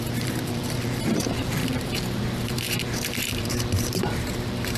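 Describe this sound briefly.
Paper strips being handled, folded and pressed together with double-sided tape: scattered rustles and clicks over a steady low hum.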